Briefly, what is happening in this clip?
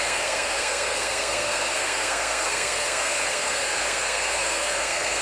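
Fast-flowing street floodwater rushing and churning in a flash flood: a steady, loud roar of water.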